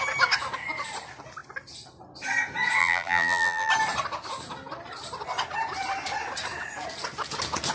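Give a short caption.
A flock of caged chickens clucking and calling over one another, with roosters crowing several times.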